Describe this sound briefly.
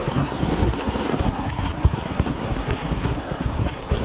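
Dishwasher wash cycle heard from inside the tub: water jets from the spray arms pelting the camera and the dish racks, a dense steady rumble with many small taps and a hiss.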